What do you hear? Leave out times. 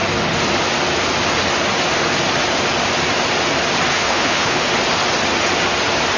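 Heavy rain falling steadily on a building rooftop: a constant, even hiss of drops.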